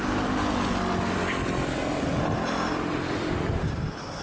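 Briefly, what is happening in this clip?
Road traffic on a busy main road: cars and buses driving past in a steady rush of tyre and engine noise.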